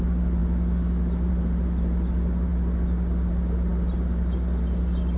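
Steady low hum of background room noise, with no distinct event.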